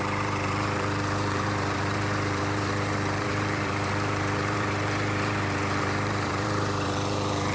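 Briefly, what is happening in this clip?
Briggs & Stratton walk-behind lawn mower engine running at a steady speed with no surging, its plastic carburetor now fitted with a new main jet.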